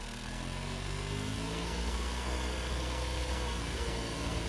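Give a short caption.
2021 Nissan Rogue Sport's 2.0-litre four-cylinder engine, heard from inside the cabin.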